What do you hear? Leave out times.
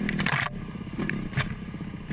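Honda CRF150 dirt bike's four-stroke single-cylinder engine, ridden along a dirt trail, its pitch rising and falling with the throttle in repeated short revs.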